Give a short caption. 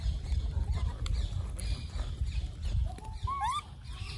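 Outdoor animal sounds: small birds chirping in quick repeated high notes.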